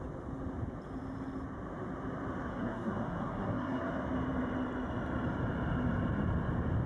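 BR 203 diesel-hydraulic locomotive passing by, its diesel engine giving a steady low hum that grows louder as it approaches, peaks about six and a half seconds in, then eases off. A sharp click near the end.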